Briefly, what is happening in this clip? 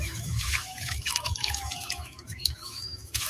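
Water dripping and splashing in irregular small bursts from a bamboo-framed push net being handled in shallow river water.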